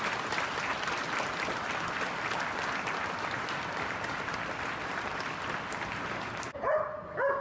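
A large crowd of students clapping in a school gymnasium, a steady round of applause that cuts off suddenly nearly seven seconds in. Then a dog starts yipping and whining.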